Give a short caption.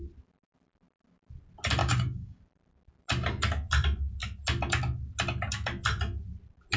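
Typing on a computer keyboard.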